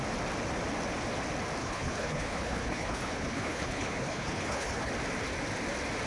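Floodwater rushing along a street, a loud steady rush of water.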